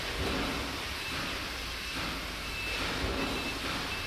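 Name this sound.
factory machinery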